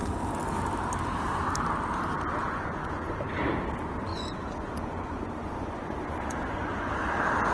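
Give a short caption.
Road traffic crossing a bridge: cars pass one after another, each swelling and fading as a rushing sound over a steady low rumble.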